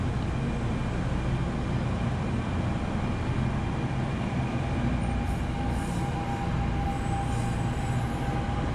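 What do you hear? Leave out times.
NJ Transit electric commuter train rolling past the platform: a steady low rumble of wheels and running gear.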